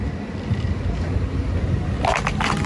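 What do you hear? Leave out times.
Steady low rumble of city traffic and wind on the microphone.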